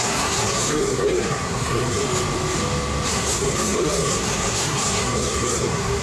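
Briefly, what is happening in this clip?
A palette knife sawing through soft fried doughnuts, cutting them open.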